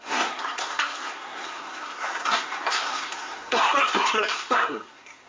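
A spoon scraping and clattering against a plastic baby-food jar and high-chair tray during spoon-feeding. The loudest clatter comes about four seconds in.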